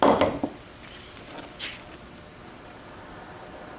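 A short knock and scrape of a plastisol injector being set into the sprue of a clamped aluminium soft-plastic bait mold, then near-quiet while the plastisol is pushed in, with one faint scuff about two seconds in.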